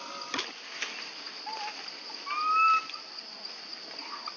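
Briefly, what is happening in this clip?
Two rising, whistle-like coo calls from a young macaque.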